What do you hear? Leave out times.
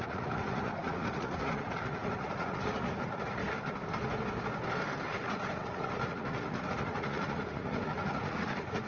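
10¼-inch gauge Garratt steam locomotive and its carriages running steadily along the line: continuous wheel-and-rail noise with the engine working, heard from the open carriage just behind it.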